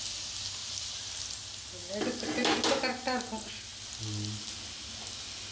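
Hot cooking oil sizzling steadily in a cast-iron skillet of shallow-fried plantain slices and in the small steel bowl it was drained into, still bubbling. A few sharp metal clinks about halfway through.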